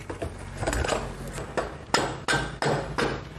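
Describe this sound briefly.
Irregular metal knocks and clunks, about a dozen, as a motorcycle front wheel is fitted into the fork and its axle worked through the hub.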